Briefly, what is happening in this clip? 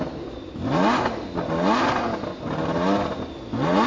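A 1979 Renault RS10 Formula 1 car's 1.5-litre twin-turbo Gordini-Renault V6 is heard first at high revs.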